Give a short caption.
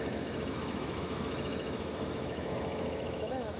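Diesel locomotive engine idling close by: a loud, steady mechanical drone with a constant hum and a high whine, unchanging throughout.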